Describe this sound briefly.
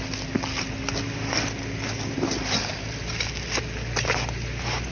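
A narrow-bladed spade chopping and scraping into dry, stony soil to cut out a sapling's root ball, with irregular crunching strikes.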